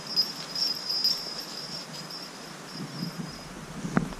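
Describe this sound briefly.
Footsteps on a mossy forest floor, with soft thuds later on.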